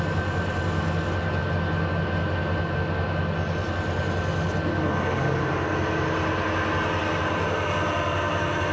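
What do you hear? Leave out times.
Metal lathe running with a steady geared whine and hum while a large twist drill in the tailstock bores into a metal bar turning in the chuck.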